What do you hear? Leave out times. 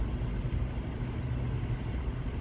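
Volkswagen Eurovan cruising at highway speed, heard from inside the cabin: a steady low drone of engine and road noise with a constant hum running under it.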